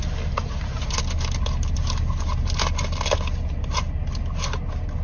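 Scattered clicks, scrapes and rustles of plastic packaging and a small vinyl figure being handled, over a steady low hum inside a car.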